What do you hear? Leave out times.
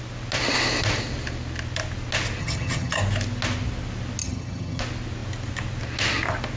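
Small clicks, taps and scrapes of fingers and small tools handling parts of an opened iPhone 8 Plus, over a steady low hum.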